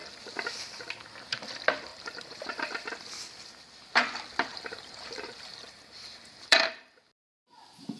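Spatula stirring diced raw pork fat in a large pot at the start of rendering it into cracklings, the stirring keeping the fat from catching on the bottom. Irregular scrapes and knocks against the pot over a faint steady hiss, with one sharp knock about six and a half seconds in and a short dropout just after.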